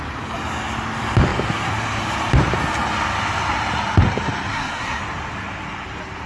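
Aerial firework shells bursting: three sharp bangs, the second about a second after the first and the third a little under two seconds later, over steady low background noise.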